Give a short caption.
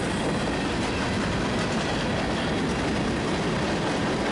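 Union Pacific freight cars rolling past close by, a steady loud rumble and clickety-clack of steel wheels on the rails.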